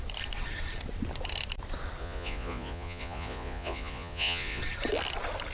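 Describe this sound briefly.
Gusty wind rumbling on the microphone, with small waves lapping at the shore and a few faint clicks.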